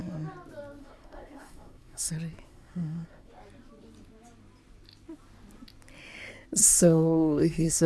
Chiefteness Mwenda was a baby girl of three at the time of the forced removal; but her father came from the valley, and the memory of the forced removal and resettlement of the Tonga people and, of the Tonga culture and tradition was very much present in the family when Eli Mwiinga was growing up... in this part of the interview, i encourage Chiefteness Mwenda to tell us a little more what the presence of this history means to her...
the entire interview with the Chiefteness is archived here:
4 September 2018, 17:25